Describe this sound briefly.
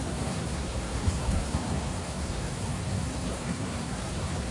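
Shallow stream running over rocks: a steady rushing hiss.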